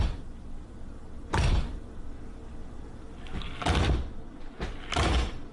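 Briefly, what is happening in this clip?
A chain-reaction contraption built from household and kitchen objects running: sharp knocks and clatters as pieces tip, drop and strike one another.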